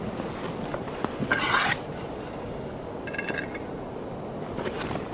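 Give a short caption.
Rummaging in a leather backpack and lifting out a metal thermos flask.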